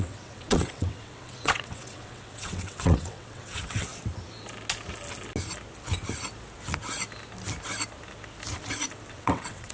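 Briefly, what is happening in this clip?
Kitchen knife cutting raw pork on a thick wooden chopping board.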